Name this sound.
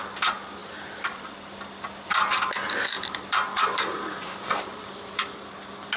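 wrench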